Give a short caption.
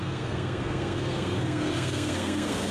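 B-17 Flying Fortress's four Wright R-1820 Cyclone radial engines droning on a landing approach, building from a distant hum to loud as the bomber comes in low.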